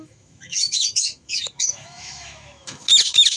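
Yellow (lutino) Indian ringneck parakeet giving harsh, high-pitched squawks: a short burst about half a second in, then a louder run of screeches near the end.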